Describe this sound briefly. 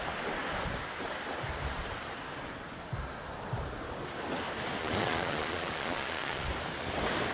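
Small waves breaking and washing up a sandy beach.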